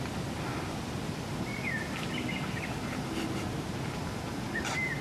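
Outdoor woodland ambience: a steady background hiss with a few short, high bird chirps about two seconds in and again near the end, and one sharp click near the end.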